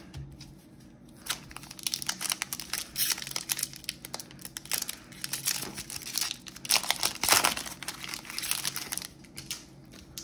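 Foil wrapper of a Topps baseball card pack crinkling and tearing as it is opened, starting about one and a half seconds in and stopping shortly before the end, loudest a little past the middle.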